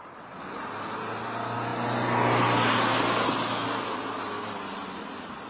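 A motor vehicle passing by on the street: it grows louder from about half a second in, is loudest around the middle, and fades away near the end.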